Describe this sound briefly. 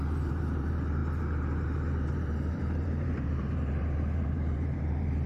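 Komatsu crawler bulldozer's diesel engine running steadily as the dozer pushes soil with its blade.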